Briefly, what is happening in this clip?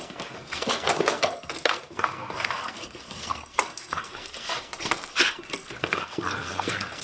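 A small dog playing roughly with a paper envelope, shaking and tearing it: irregular paper rustling and ripping, mixed with the dog's own noises.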